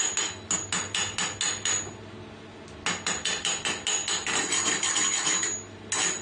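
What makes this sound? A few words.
hammer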